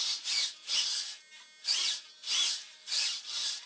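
Small RC servos whirring in about eight short bursts, the pitch sliding up and down within each, as the glider's control surfaces are driven back and forth from the transmitter in a pre-flight control check.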